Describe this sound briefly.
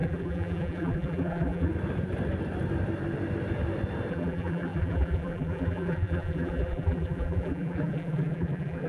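An old Yamaha Vega's single-cylinder four-stroke engine running steadily while the motorcycle is ridden along a road, with heavy wind and road rumble on the mic.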